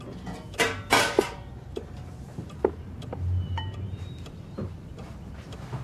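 Cutlery clinking against china at a table: a short clatter of sharp clinks about a second in, then a few lighter taps, one with a brief ringing note.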